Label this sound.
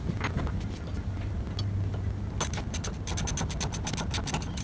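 ratchet wrench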